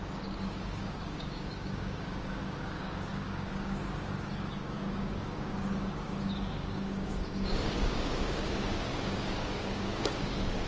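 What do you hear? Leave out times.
Steady outdoor ambient hiss with a few faint high chirps or ticks.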